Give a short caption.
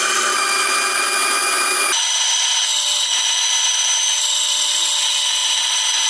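Electric power tools running with a steady high whine, in several short clips cut together.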